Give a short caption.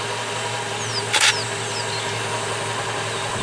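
Outdoor bush ambience: a steady faint hum with a thin high tone, broken by irregular low crackling and rumbling bumps on the microphone.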